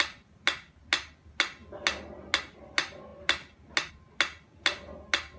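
A mechanical metronome ticking steadily, a little over two sharp clicks a second.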